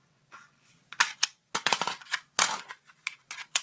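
Metal magazine clicking and clacking against an AR-15's magazine well as it is fitted in, a quick run of sharp clicks starting about a second in.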